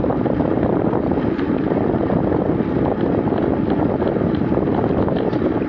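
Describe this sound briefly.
Steady wind buffeting on a bicycle-mounted action camera's microphone, mixed with tyre and road rumble from the bike riding at about 20 km/h.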